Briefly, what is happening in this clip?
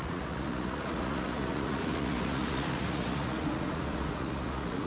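Road traffic with heavy diesel trucks driving past: a steady mix of engine hum and tyre noise, changing abruptly a few times.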